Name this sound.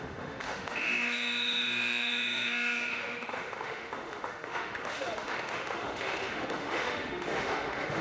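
buzzer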